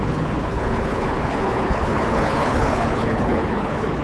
Gosford St, Coventry, UK - Tuesday afternoon, walking down Gosford Street